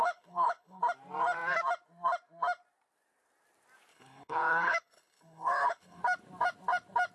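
White-fronted geese (specks) calling close and loud: quick runs of short yodelling notes, three or four a second. After a brief pause about three seconds in comes one longer call, then another fast run.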